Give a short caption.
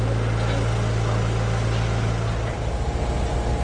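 An engine running at a steady idle.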